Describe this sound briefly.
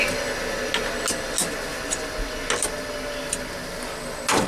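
Sharp metallic clicks and knocks of tools being handled on a lathe's toolpost.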